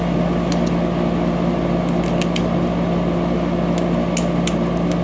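Light, scattered clicks of a plastic fidget spinner and its metal bearing being handled and pried apart by hand, about seven in all, over a steady background hum.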